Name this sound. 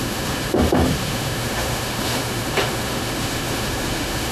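boiling soup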